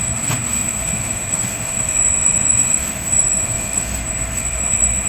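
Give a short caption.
Sanyo Denki P20B13500HXSH6E AC servo motor test-running after repair, turning smoothly with a steady high whine.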